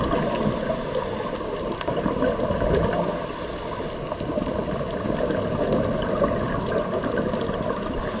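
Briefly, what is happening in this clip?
Underwater sound of a scuba diver's regulator breathing.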